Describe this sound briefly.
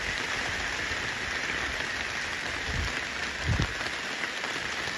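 Steady rain falling on wet pavement and puddles, an even hiss throughout, with a few brief low thumps.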